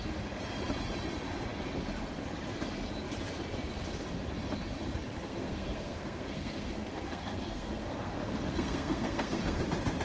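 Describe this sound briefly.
Freight train of empty tank cars rolling past at close range: a steady rumble of steel wheels on the rails with clickety-clack and a thin high wheel squeal.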